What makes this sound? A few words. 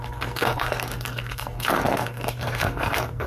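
card pack wrapper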